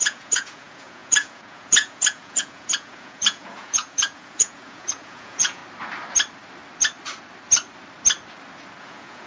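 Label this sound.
animal call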